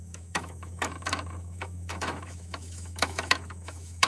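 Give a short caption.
Split bamboo strips clattering and knocking as they are worked into a bamboo frame, a long run of irregular sharp clicks and taps. Insects chirr steadily and high-pitched behind them.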